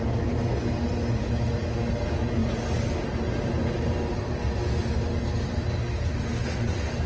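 CSX mixed freight train rolling past, a steady low rumble of wheels on rail.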